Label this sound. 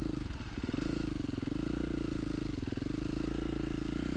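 dirt bike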